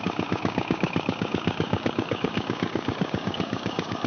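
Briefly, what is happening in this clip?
Single-cylinder Petter-type diesel engine running steadily, belt-driving a tubewell's centrifugal water pump, with a fast, even beat of firing strokes. It runs without strain under the pumping load.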